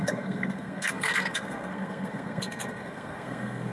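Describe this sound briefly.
Tractor running a PTO-driven chain slasher with a three-chain steel rotor through rushes and grass: a steady low machine drone.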